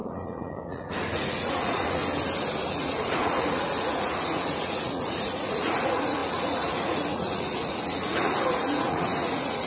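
Airless paint spray gun, fed by a Mark V airless sprayer, hissing steadily as it atomises paint at high pressure. It switches on about one and a half seconds in and is cut briefly several times as the trigger is let off between passes.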